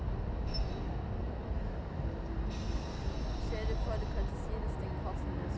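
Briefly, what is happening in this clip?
Steady wind noise rumbling on the microphone high up on a stationary fairground ride, with faint, indistinct sounds of the fairground and voices far below.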